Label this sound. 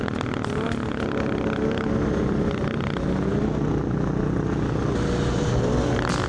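motorcycle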